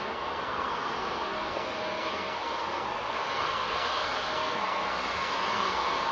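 Embraer E190-E2 airliner's Pratt & Whitney geared turbofan engines running: a steady jet rush with faint whining tones, growing gently louder near the end.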